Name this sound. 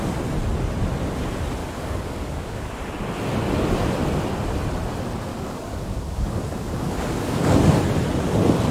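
ocean waves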